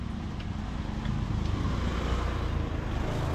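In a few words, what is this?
vehicle engine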